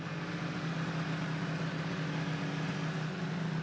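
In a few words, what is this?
snowmobile engine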